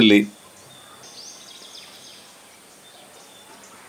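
A man's voice finishes a word in the first half-second. Then comes faint outdoor background with a brief high bird twittering about one and a half seconds in.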